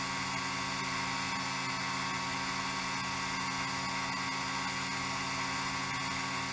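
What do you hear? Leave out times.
Ultralight aircraft engine and propeller running steadily in cruising flight, a loud, unbroken drone of many steady tones with a rushing hiss over it.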